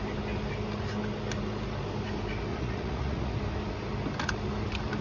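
Steady mechanical hum, with a few light clicks and taps of a screwdriver working at plastic trim and wiring clips under the dashboard, a small cluster of them just past halfway.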